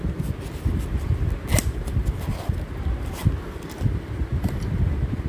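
Hands handling and working open a small round zippered coin purse: an uneven low rumble of handling noise with a few sharp clicks, the clearest about two seconds in and another about three and a half seconds in.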